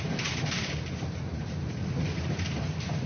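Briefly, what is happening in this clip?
A KTM tram running along the track, heard from inside the car: a steady low rumble of wheels and running gear with a few brief rattles.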